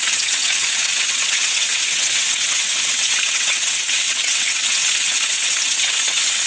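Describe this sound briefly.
White fish fillets searing in hot oil in a nonstick skillet.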